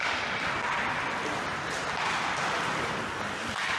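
Indoor ice hockey rink sound: a steady hiss of skates and arena noise, with sharp clacks of sticks and puck, four of them, the loudest right at the start and near the end. The sound cuts in suddenly at the start.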